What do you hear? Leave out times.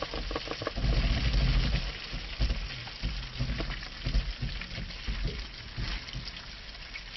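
Small splashes and lapping water close beside a boat hull, heard as a crackly hiss with scattered clicks. Low rumbling swells come and go.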